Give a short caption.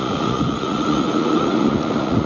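Class 450 Desiro electric multiple unit pulling away from the platform and passing close by. A steady high whine runs over a rumble of wheels and carriages that grows louder as the train gathers speed.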